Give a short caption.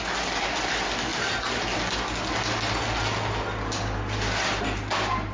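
Clear plastic food bag crinkling and rustling as it is handled and opened.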